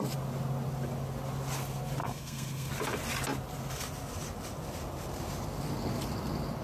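A few light clicks and taps of small tools and silver pieces being handled on a workbench, the sharpest about a quarter second in, over a low steady hum that fades about halfway through.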